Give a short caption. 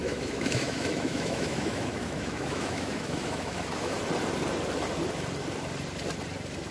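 Sea waves washing against a rocky shoreline with wind on the microphone, a steady wash that swells louder a few times as bigger waves come in.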